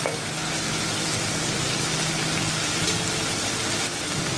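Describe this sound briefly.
Sliced onions, tomatoes and green chillies sizzling steadily in hot oil in a nonstick kadai, stirred with a metal spatula that scrapes and knocks against the pan several times.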